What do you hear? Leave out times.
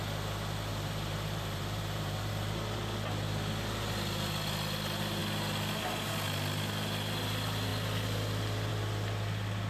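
JCB 8026 CTS mini excavator's diesel engine running steadily while the machine slews and works its boom, the engine note shifting a few times as the hydraulics take load.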